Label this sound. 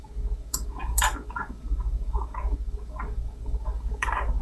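clicks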